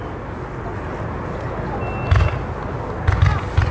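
Roman candle bundle (Röder Lichterbündel 'Irrlicht', white stars) firing: sharp pops, one a little over two seconds in, then three in quick succession near the end, each launching a star.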